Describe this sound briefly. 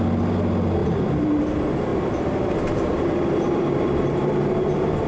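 Interior ride noise of a 2015 Nova Bus LFS city bus under way: the engine and transmission climb in pitch through the gears as it pulls away, over a steady rumble of road and body noise.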